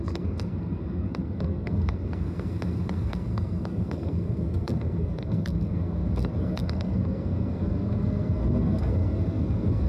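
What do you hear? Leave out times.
Steady low rumble of a car driving along a highway, heard from inside the cabin, with scattered light clicks and rattles.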